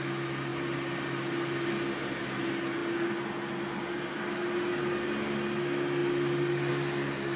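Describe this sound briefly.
Hoover Power Drive self-propelled upright vacuum cleaner running steadily as it is pushed back and forth over carpet, with a rubbing that the owner puts down to broken tabs on a worn base plate.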